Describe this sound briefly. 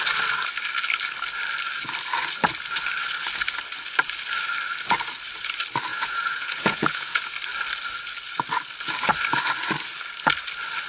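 Mountain bike descending a rough dirt singletrack: tyres rolling over roots and stones and the bike rattling, with frequent sharp knocks over a steady rushing noise.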